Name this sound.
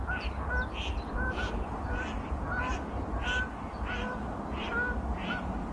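bird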